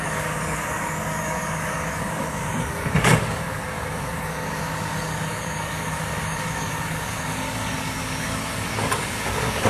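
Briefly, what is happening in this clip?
Komatsu hydraulic excavator's diesel engine running steadily as the machine works. A handful of sharp knocks stand out over it.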